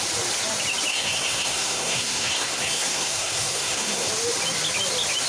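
Steady rush of a small waterfall splashing into a pool, with a bird calling in quick runs of short high chirps about half a second in, again around one and a half to two and a half seconds in, and near the end.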